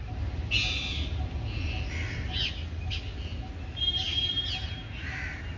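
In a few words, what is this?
crow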